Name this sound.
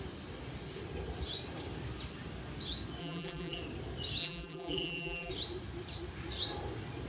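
coucal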